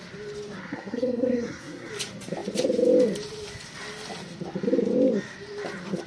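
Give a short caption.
Guldar pigeon giving the repeated throaty courtship coo of a domestic pigeon.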